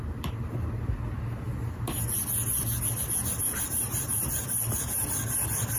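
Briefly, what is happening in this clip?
Apple Pencil 2 tip scratching and ticking on an iPad Pro fitted with a Paperlike paper-textured screen protector, in short handwriting strokes.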